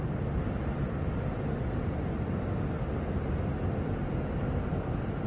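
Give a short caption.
Jet airliner cabin noise at a window seat in flight: a steady roar of engines and rushing air.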